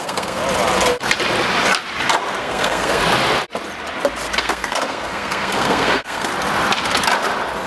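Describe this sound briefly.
Skateboard wheels rolling on concrete pavement, with sharp snaps and clatters as the board is popped, flips and lands during flatground flip tricks. The sound comes in several short stretches that break off suddenly.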